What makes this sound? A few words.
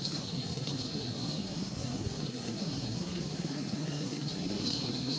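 engine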